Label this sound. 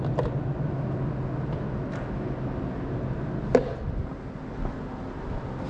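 hum and knocks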